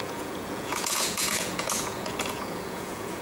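Scattered light clicks and taps, bunched into a quick run of them about half a second in, over a faint steady hum.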